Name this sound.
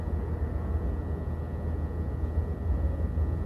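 breathing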